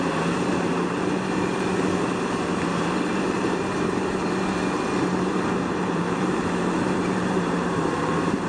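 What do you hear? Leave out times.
Kubota M6040SU tractor's four-cylinder diesel engine running steadily under load, pulling a rotary tiller through deep wet mud.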